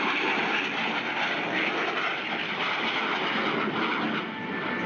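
Blue Angels F/A-18 Hornet's twin jet engines making a loud, steady roar as it flies past low, easing slightly near the end.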